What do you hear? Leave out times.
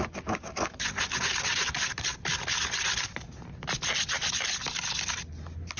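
Scraping and stiff-bristled brushing along the edge of an iPad's aluminium frame, clearing broken screen debris: quick rasping strokes with a few short pauses.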